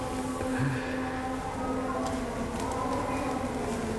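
A steady mechanical rumble with a low, even hum, like a running engine.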